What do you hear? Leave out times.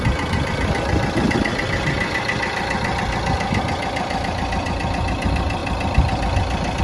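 Vauxhall Corsa van engine idling steadily, heard close up under the open bonnet.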